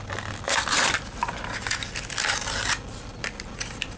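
Hands handling die-cast Hot Wheels toy cars: a few short scraping rustles and light clicks, spread out over a few seconds.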